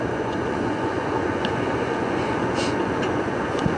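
Steady running noise of a moving passenger train heard from inside the carriage, with a few faint ticks and one short knock near the end.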